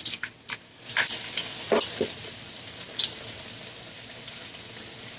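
Floured chicken tenders frying in hot oil in a cast-iron skillet: a steady sizzle that sets in about a second in, after a few light clicks and rustles of flour dredging. One sharp knock comes about two seconds in.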